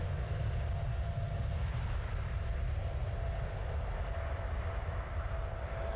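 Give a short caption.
Boeing 777-300ER's twin GE90-115B turbofans at take-off power on the runway roll: a loud, steady jet roar with a deep rumble and a droning tone. The hiss fades as the jet passes and heads away.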